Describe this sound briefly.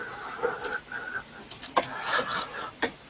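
A few faint computer keyboard key clicks, scattered through otherwise near silence.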